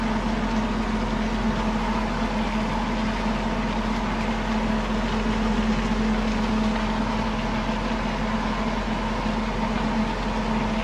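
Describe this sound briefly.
A steady machine hum with a constant hiss, unchanging throughout.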